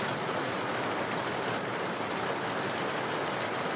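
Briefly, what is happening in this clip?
Steady rain falling, an even, unbroken hiss of raindrops with no thunder or other events.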